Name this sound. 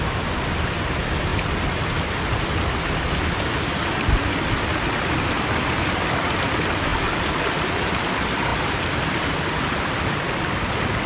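waterfall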